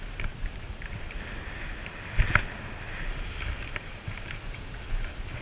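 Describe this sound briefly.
Skis sliding and scraping over snow, with a steady hiss, low wind rumble on the helmet microphone, and scattered short clicks.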